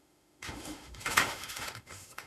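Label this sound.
toy figure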